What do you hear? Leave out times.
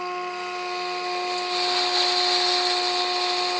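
Sherline milling machine spindle running with a steady whine, with a drill bit cutting into a pre-hardened 4140 steel block.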